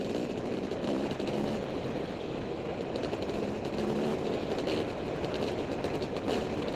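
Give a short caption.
Dirt bike engine running as the bike is ridden along a trail, heard from the rider's helmet camera.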